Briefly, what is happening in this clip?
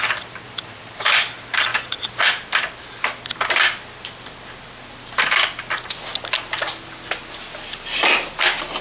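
Hard plastic ride-on toy car clattering and rolling on a wooden floor as a toddler scoots it with her feet: scattered clicks and knocks.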